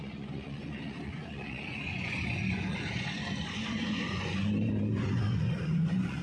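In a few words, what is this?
ship engine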